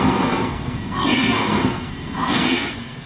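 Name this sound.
train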